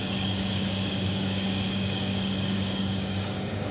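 Steady mechanical drone of a laboratory machine processing soy protein granules: a constant low hum with a faint high whine. Part of the hum drops out near the end.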